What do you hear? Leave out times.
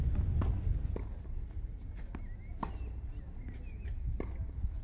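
Tennis balls struck with racquets, sharp pops traded back and forth in rallies, with bounces on a hard court.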